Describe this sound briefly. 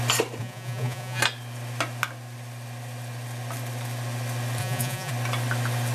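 A loud, steady low electrical hum runs throughout.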